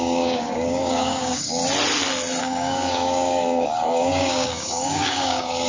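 Husqvarna 542RBS backpack brush cutter's two-stroke engine running near full throttle, its nylon trimmer line whipping through grass. The engine pitch sags briefly a few times as the line bites into the grass and picks back up.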